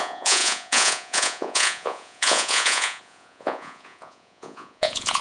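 Masking tape being pulled off the roll in a series of short rasping rips, about two a second over the first three seconds, with a denser burst of ripping near the end.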